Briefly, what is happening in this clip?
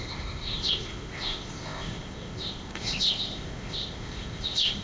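Cockatiel cracking sunflower seeds in its beak: scattered sharp cracks and short high chirps, over several passing rushes of background noise and a low steady hum.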